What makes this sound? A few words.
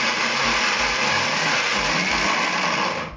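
mixer grinder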